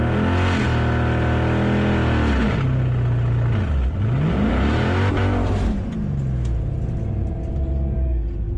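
Junkyard-sourced Gen V L83 5.3 L V8 swapped into a Mazda RX2, heard from inside the cabin, revving up and holding high for a couple of seconds. It drops, revs up once more about four seconds in, then falls back and runs steadily at a lower speed.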